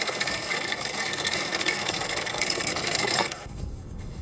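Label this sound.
anchor chain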